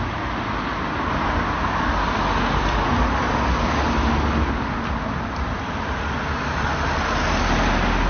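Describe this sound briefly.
Cars and a van driving past on a road, the traffic noise swelling and fading several times as each vehicle passes.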